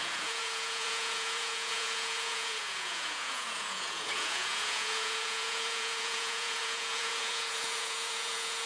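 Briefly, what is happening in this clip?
Electric drill boring through the glass screen of a Ulefone Metal phone, the bit grinding with a steady hiss.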